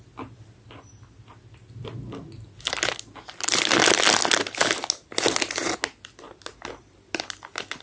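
Red plastic packet crinkling loudly for about three seconds, starting about two and a half seconds in, as a chunk of edible chalk is taken out of it. Faint clicks of chalk being chewed come before and after.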